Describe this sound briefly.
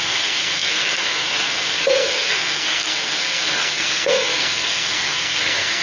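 Veal pieces sizzling steadily as they brown in oil and butter over medium heat.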